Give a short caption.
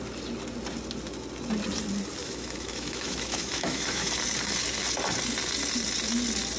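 Hot breaded chicken thighs sizzling on an air fryer oven's wire rack, a steady hiss.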